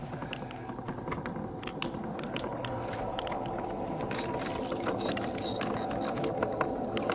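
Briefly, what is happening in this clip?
Electric trolling motor of 40 lb thrust running steadily, a hum of several level tones, with water lapping at the inflatable boat's hull and scattered light knocks.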